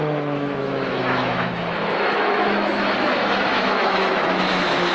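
Pilatus PC-9/A turboprop aerobatic aircraft flying past, the propeller and engine drone falling in pitch as they go by. A broad rushing engine and airflow noise then builds, loudest near the end.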